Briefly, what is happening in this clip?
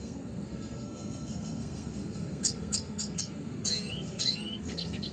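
Red siskin singing in quick twittering phrases and trills.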